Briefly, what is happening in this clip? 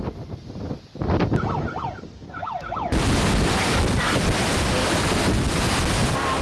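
Storm wind gusting against the microphone, uneven in strength.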